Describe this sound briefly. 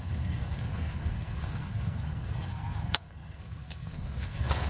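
Outdoor ambience: a steady low rumble and hiss with a few faint, short high chirps.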